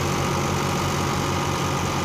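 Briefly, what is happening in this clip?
Al-Ghazi tractor's diesel engine running steadily while it drives a wheat thresher through its PTO shaft.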